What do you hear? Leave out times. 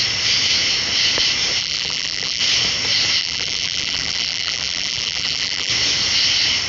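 Steady night-time insect chorus, a dense high-pitched trilling.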